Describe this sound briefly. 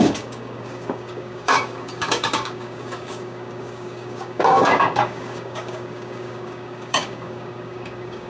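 Scattered clicks, knocks and short bouts of clattering from parts and hand tools handled on a workbench, as plastic air scoops are fitted to an aluminium dual-core radiator. A steady low hum runs underneath.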